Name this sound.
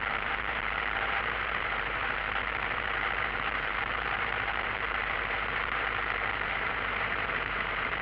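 aircraft engine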